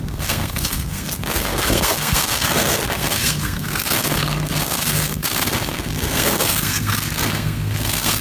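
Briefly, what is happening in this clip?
Rolled-newspaper cat toy rustling and tearing as a cat plays with it.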